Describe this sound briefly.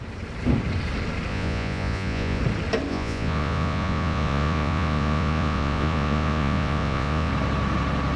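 A fire engine running steadily with a low engine hum.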